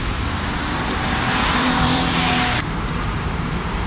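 Road traffic: a steady hiss of tyres on a wet road with a faint engine hum, whose upper hiss drops away abruptly about three seconds in.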